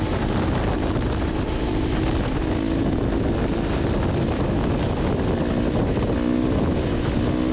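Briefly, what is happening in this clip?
Suzuki DR-Z400E's single-cylinder four-stroke engine running steadily at road cruising speed, with wind buffeting the helmet microphone.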